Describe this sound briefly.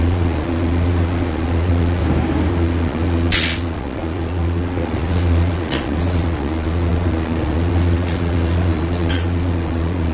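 Metal parts of a transfer case housing clicking and knocking against each other and the workbench as it is handled, a few sharp knocks spread through.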